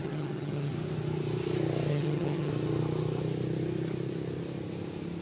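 A steady engine hum, such as a motor vehicle running, which swells about two seconds in and eases off near the end.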